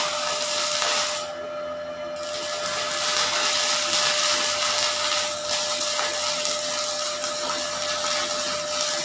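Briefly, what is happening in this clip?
Stick-welding arc from a 450 W inverter welder burning a 2 mm electrode at 56 A.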